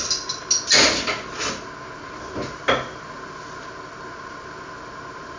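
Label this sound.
dishes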